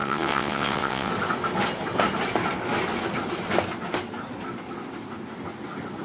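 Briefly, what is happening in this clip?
Open-top double-deck electric tram (Seaton Tramway No. 8) passing close by on rails.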